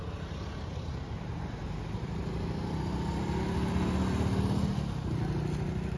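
Road traffic with motorcycles riding past: engine running, its note rising and then falling as a bike goes by, about halfway through.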